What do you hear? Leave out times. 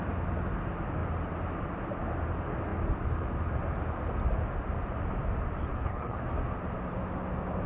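Steady low drone of distant engines.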